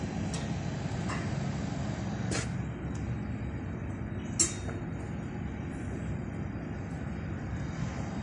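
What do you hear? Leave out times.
Steady low mechanical rumble of site machinery.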